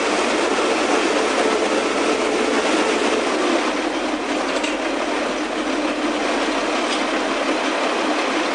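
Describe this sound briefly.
Construction machinery engines, the crane and the boom lift, running steadily.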